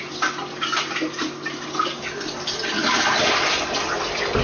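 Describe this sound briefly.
Kitchen tap running water into the sink while dishes are washed, with clinks and knocks of dishware.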